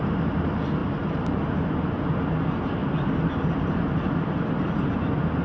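Cabin noise of an airliner in flight: a steady, even rush of engine and airflow noise, heaviest in the low range.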